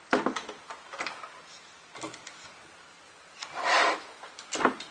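Scattered light clicks and knocks of a hard plastic bird feeder being handled, with a short hiss about three and a half seconds in.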